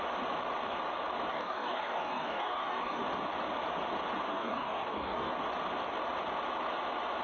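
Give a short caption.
Semi-truck engine idling, a loud, steady, unchanging running noise.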